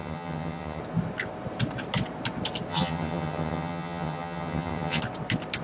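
Computer keyboard typing: two short runs of keystroke clicks, each lasting about a second, over a faint steady hum.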